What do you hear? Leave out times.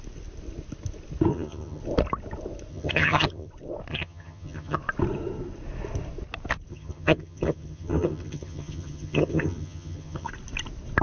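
Muffled water noise picked up underwater by a diver's camera while spearfishing: irregular gurgling and sloshing of water moving past as the diver swims, with scattered knocks and clicks.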